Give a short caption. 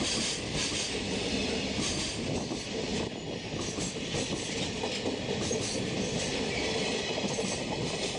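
Container freight train passing close by.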